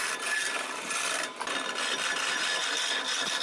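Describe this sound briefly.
A flat lathe chisel shearing shavings off a large spinning wooden spindle on a wood lathe: a continuous rough, hissing scrape with many brief breaks.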